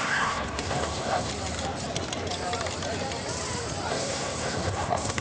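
Aerosol spray paint can hissing as paint is sprayed onto a stencil painting, in long bursts with a few brief breaks, stopping near the end.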